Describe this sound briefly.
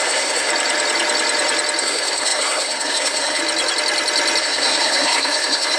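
Haas VF-6 CNC mill's boring head with a single brazed carbide tool fly-cutting a shallow crosshatch across the face of a large metal plate at 100 rpm. It makes a steady, high-pitched cutting sound that pulses in a quick, regular rhythm.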